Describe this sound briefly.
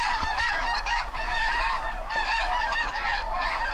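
A huge flock of snow geese calling overhead: a dense, unbroken chorus of high honking.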